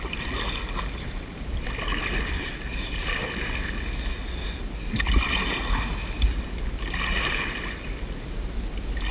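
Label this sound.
kayak paddle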